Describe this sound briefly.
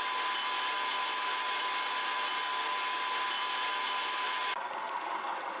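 Sound module in a Tamiya Scania RC truck playing a simulated diesel truck engine through its small speaker, running steadily and buzzy.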